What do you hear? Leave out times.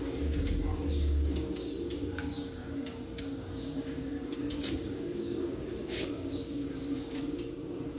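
A kitchen knife scraping seeds and stringy pulp out of raw pumpkin slices, with seeds dropping onto a small plate.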